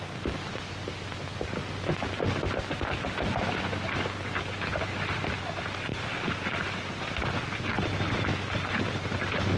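Horses' hooves stepping irregularly on dirt, sparse at first and busier from about two seconds in. Under them runs the steady low hum and crackle of an old optical film soundtrack.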